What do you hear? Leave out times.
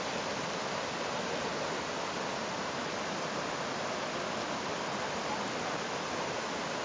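Shallow mountain river rushing over boulders and pebbles in small rapids: a steady, unbroken rush of water.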